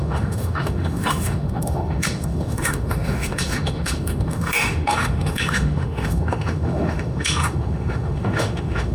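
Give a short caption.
Close-miked chewing and wet mouth sounds of a person eating spicy noodles, with scattered sharp smacks and clicks.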